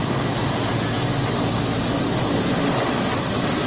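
Mil Mi-17 military transport helicopter flying low overhead, its rotor and turbine engines running loud and steady.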